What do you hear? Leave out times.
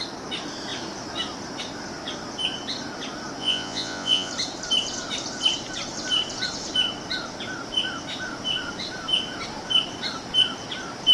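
Outdoor rural ambience.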